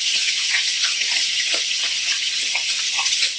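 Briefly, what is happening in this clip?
Beef short ribs sizzling as they sear in a stainless steel pan, a steady hiss. Metal tongs click and scrape against the pan and the meat as the ribs are turned and moved.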